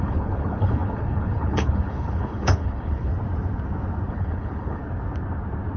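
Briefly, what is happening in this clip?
Road and engine noise of a 2024 Toyota RAV4 Limited on the move: a steady low rumble of tyres and its 2.5-litre four-cylinder.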